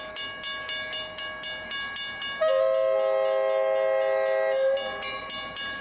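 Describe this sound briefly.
F40PH diesel-electric locomotive's multi-note air horn sounding four blasts, long, long, short and a final long one: the grade-crossing signal as the train approaches.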